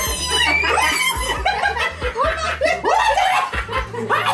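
People laughing in repeated short bursts.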